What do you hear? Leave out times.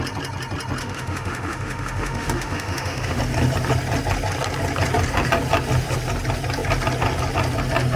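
Belt-driven meat grinder running steadily as it grinds hard sandwich cookies into crumbs, a low mechanical hum with a dense rattling texture.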